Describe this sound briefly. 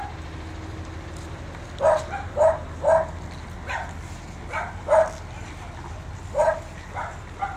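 A dog barking.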